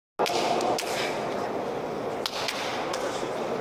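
Steady hum of a large indoor athletics hall, broken by a handful of short sharp clicks and knocks, likely from sprinters settling into their starting blocks.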